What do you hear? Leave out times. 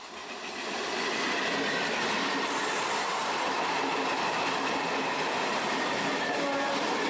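EMU local train approaching and passing close by at speed.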